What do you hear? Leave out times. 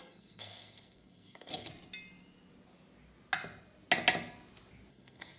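Metal utensils clinking and scraping.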